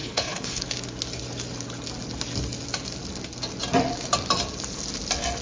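Dumplings frying in oil in a skillet, sizzling and crackling steadily as they brown, with a few sharp clicks of metal tongs against the pan as they are turned over.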